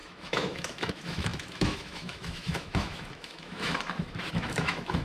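Cardboard packaging being handled inside a large shipping box: flaps and inner cardboard pieces rustling and scraping, with a few sharp knocks.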